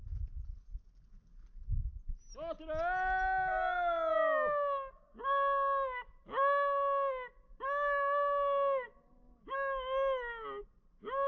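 Dog howling: one long howl falling in pitch about two and a half seconds in, then a run of about five shorter, steady howls with brief gaps between them.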